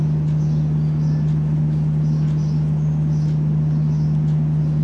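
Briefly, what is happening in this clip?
A steady low hum, with faint high-pitched chirping in short repeated clusters that comes and goes.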